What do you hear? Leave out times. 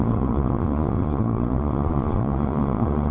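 Steady road and engine rumble inside a moving car, picked up by a dashcam's microphone.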